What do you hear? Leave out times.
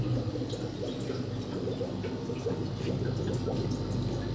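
Steady hum of aquarium air pumps with water bubbling and trickling in the tanks.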